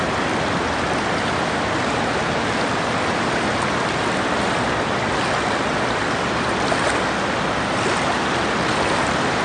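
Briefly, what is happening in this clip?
A fast-flowing river rushing and rippling past: a steady, even wash of water noise.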